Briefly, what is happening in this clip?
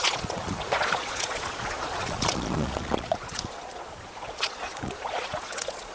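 Kayak paddle blades dipping into and pulling through calm water.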